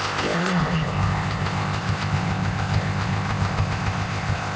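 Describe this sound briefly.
Cummins 6BT inline-six turbo diesel idling steadily in an open-engined rat rod pickup. A wavering pitched sound rises and falls over the engine note several times.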